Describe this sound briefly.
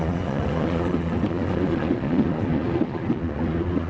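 Ganz three-section articulated tram passing close by, a steady rumble of its wheels on the rails that swells as it nears.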